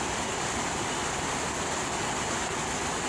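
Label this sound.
waterfall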